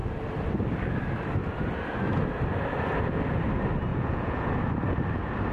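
Airbus A330-300 airliner's twin jet engines at high power on the takeoff roll: a steady, broad rumble with a faint high whine over it, growing slightly louder partway through.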